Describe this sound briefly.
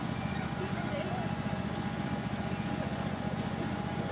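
A steady low motor drone with a constant thin whine above it, unchanging throughout, with faint voices underneath.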